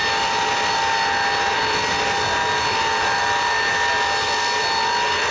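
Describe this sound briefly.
Ilyushin Il-76 freighter's four Soloviev D-30KP turbofans whining loudly and steadily while the jet taxis: a screaming whine of several fixed tones over a rushing noise.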